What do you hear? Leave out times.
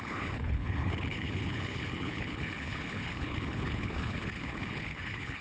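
Freefall wind rushing over a skydiver's camera microphone.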